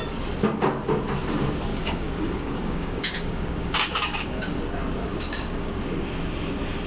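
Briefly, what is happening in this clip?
Steady low rumble and hum of a busy underground eatery, with scattered sharp clinks of chopsticks and tableware against a metal plate.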